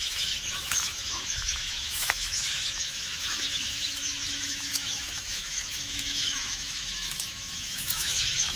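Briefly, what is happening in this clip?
Leaves and twigs of a ber (Indian jujube) bush rustling and ticking as fruit is picked by hand, over a steady high outdoor hiss.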